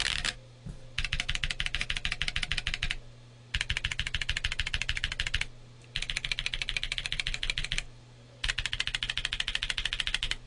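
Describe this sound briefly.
Typing on a stock Monsgeek M1 mechanical keyboard with Gazzew U4T tactile switches.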